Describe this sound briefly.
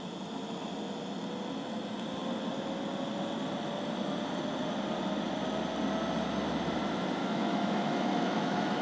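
DC TIG welding arc from an HTP Independence 210 AC/DC inverter welder, set to full amperage with no pulse, burning steadily on 3/8-inch plate.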